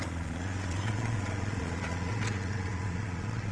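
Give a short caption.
Small engine of a trackless tourist road train running steadily as it tows its open carriages, a low, even hum heard from a trailing carriage, with a few light clicks and rattles.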